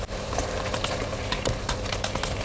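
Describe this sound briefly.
Broth bubbling steadily at a boil in a saucepan on the stove.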